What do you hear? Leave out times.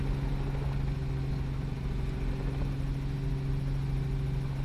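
Robinson R44 helicopter's rotor and engine, heard from inside the cabin: a steady low hum while it moves slowly just above the apron.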